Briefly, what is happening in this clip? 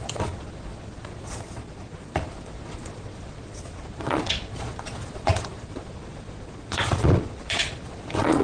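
Saw chain of a Shindaiwa 490 chainsaw clinking and rattling as it is lifted off the guide bar by hand.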